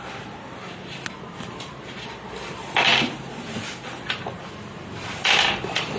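Toddler's hands handling plastic toy pieces and a plastic bottle on a play board: a sharp click about a second in, then two short louder clatters, with a few lighter clicks between.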